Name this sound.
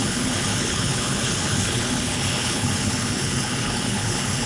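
hot air station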